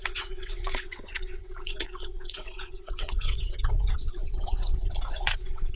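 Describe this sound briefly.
Muddy water sloshing and dripping as a small bowl scoops it up from a shallow pool, with wet squelching of hands in thick mud, in quick irregular splashes. A faint steady hum runs underneath.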